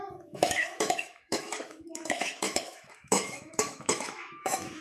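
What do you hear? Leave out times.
A metal spoon scrapes and knocks against a steel bowl, tipping tomato-onion paste into a steel kadai.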